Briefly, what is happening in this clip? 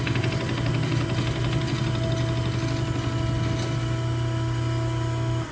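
Electric drive motor of a fixed-radius mandrel bend tester running with a steady hum.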